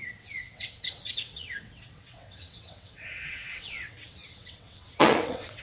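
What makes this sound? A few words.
bird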